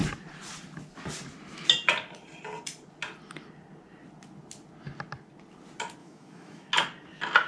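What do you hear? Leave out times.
Metal parts and hardware being handled and set down: scattered clinks, clicks and knocks.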